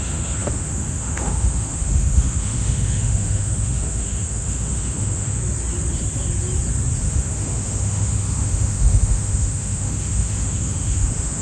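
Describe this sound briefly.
Dusk outdoor ambience: a steady, high-pitched insect chorus with scattered faint bird calls over a low background rumble.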